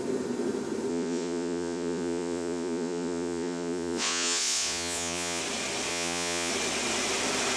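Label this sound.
machinery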